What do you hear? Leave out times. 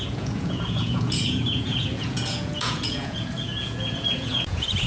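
Birds chirping in quick runs of short, high chirps.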